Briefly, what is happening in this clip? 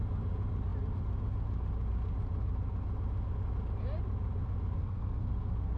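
Light airplane's piston engine and propeller running steadily at low power, heard inside the cabin as a low drone.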